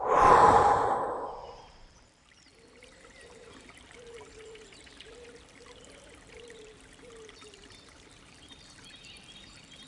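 A man's long, loud exhaled sigh through the open mouth, swelling and fading over about a second and a half.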